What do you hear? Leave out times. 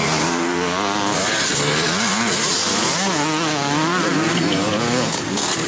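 Several vintage twin-shock motocross bikes racing, their engines revving up and backing off over and over as the riders accelerate, jump and brake, so the pitch keeps climbing and falling.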